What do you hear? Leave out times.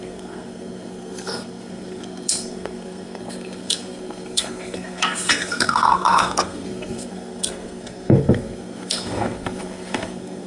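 Glass clinks and taps as a glass jar of maraschino cherries and a champagne flute are handled.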